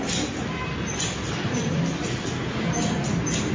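Hairdressing scissors snipping through a section of wet hair: a run of faint, short, irregular snips.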